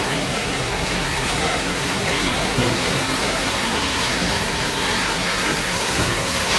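Drill press running steadily as its bit drills into a metal part held in a drilling jig under coolant flow, a low even hum with a light knock about two and a half seconds in and again near the end.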